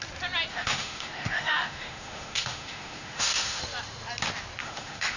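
Volleyballs being struck by hand, sharp slaps a second or two apart, with a short hiss of noise about halfway through.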